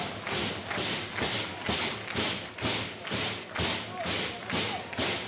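Rugby crowd clapping in a steady rhythm, about two beats a second, urging on their pack at the scrum.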